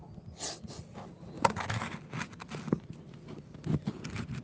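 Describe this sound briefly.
Scattered clicks, taps and rustles of handling close to a phone's microphone, irregular and with no steady rhythm.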